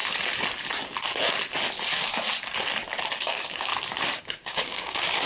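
Crinkly blue plastic-foil wrapper being crumpled and pulled open by hand: a dense, continuous run of crackles, with a brief lull about four and a half seconds in.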